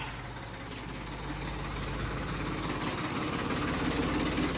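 An engine or heavy motor running steadily with a low hum, growing a little louder about a second in.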